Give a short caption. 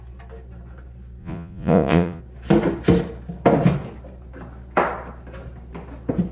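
Bottles and jars knocking and clinking as they are set onto refrigerator shelves and door bins, with some rustling of packaging, over a low steady hum.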